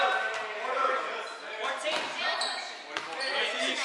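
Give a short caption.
Players' voices calling out in a reverberant gymnasium during a volleyball game, with repeated sharp impacts of the ball being hit and bouncing on the hardwood floor.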